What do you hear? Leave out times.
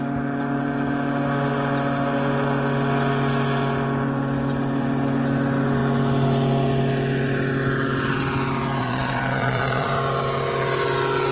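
Gyroplane's engine and pusher propeller droning steadily as it flies past overhead, the sound swelling and sweeping as it passes.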